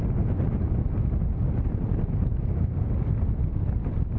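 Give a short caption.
Wind buffeting the microphone of a moving motorbike over the steady running of small motorbike engines.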